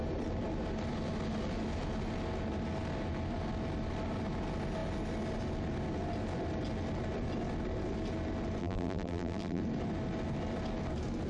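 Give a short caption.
Class 714 diesel locomotive running along the line, heard from its outside walkway beside the engine hood: steady engine drone mixed with wheel and rail noise.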